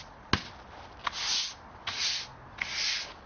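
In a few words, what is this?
broom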